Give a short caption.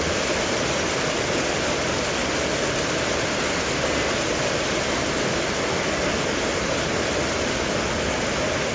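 Waterfall pouring: a loud, steady rush of falling water, heaviest in its low tones.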